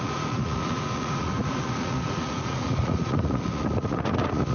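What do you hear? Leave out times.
Speedboat engines running steadily at cruising speed, heard from inside the cabin: a constant drone with a steady high whine over the rush of wind and water.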